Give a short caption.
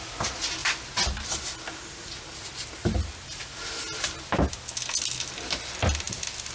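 Gloved hands setting a soap log onto a wooden wire soap cutter and shifting it into place: scattered light clicks and rubbing, with about four sharper knocks of the log and board against the wooden frame and table.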